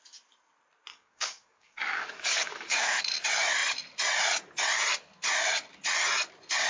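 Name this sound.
sandpaper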